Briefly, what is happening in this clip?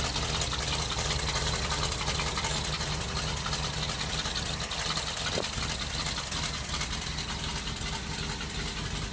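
1976 Chevrolet C65 truck's big-block gasoline V8 (366/427 family) idling steadily.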